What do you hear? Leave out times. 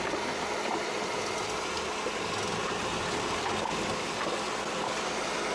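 Off-road car driving slowly along a rough, wet forest track: steady engine and tyre noise, with small knocks and rattles scattered through it.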